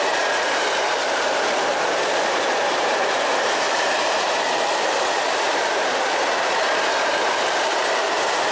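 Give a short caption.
Diesel-hauled freight train of open coal wagons passing close by.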